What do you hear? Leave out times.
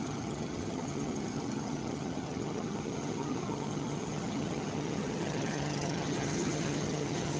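Alsthom diesel-electric locomotive approaching with a passenger train.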